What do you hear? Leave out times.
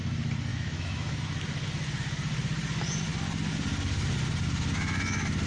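A vehicle engine running steadily with a low, rapid throb that grows gradually louder. A few faint bird chirps sound over it.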